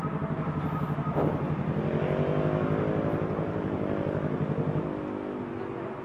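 Sport motorcycle engines idling with a steady pulsing beat; between about one and a half and four and a half seconds in, one engine's note rises a little and falls back.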